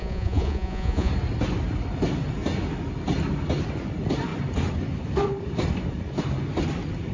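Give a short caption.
GB Railfreight Class 66 diesel-electric locomotive 66771.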